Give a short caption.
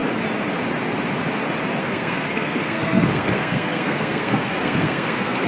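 Steady city noise, a rumble of distant traffic, with a few brief louder bumps.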